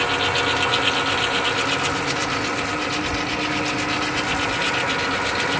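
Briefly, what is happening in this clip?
Open headstock gearbox of a Japanese lathe running, its gears meshing and shafts turning with a steady hum and a fast, even clatter. The gears are running wet with oil from the lubrication pump.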